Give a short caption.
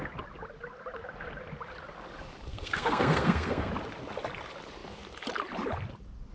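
Kayak paddle dipping and splashing in the water in irregular strokes, with water sloshing along the hull.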